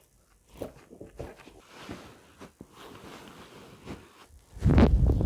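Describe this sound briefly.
Hands-on chiropractic adjustments: scattered soft clicks and taps.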